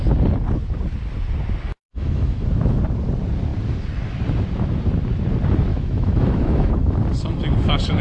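Strong wind buffeting the microphone over the wash of surf from a storm-rough sea. The sound cuts out for a moment about one and a half seconds in.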